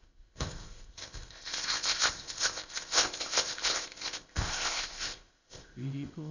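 Foil wrapper of a Bowman Draft baseball jumbo pack being torn open and crinkled: a run of crackling rips lasting about five seconds. Near the end comes a brief hummed voice.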